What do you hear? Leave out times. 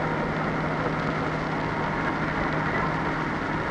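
Steady street noise with a motor vehicle's engine running.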